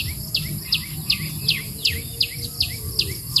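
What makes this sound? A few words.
insect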